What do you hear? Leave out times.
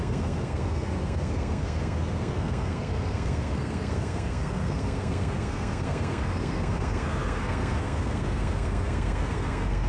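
Steady low outdoor rumble.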